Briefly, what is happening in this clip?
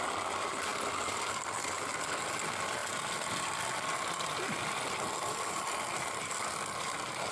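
Battery-powered Trackmaster toy engine's small electric motor and gears whirring steadily as it runs along plastic Tomy track, a bit slow because Trackmaster trains aren't designed for that track.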